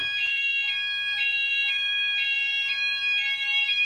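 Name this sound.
fire alarm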